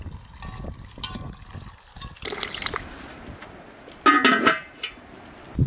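A large black metal lid being set on a cooking pot, giving a short metallic clank and scrape with a brief ring a little past three and a half seconds in. It comes after quieter handling noises.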